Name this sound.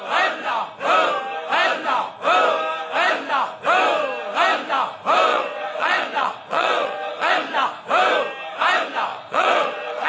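chanting crowd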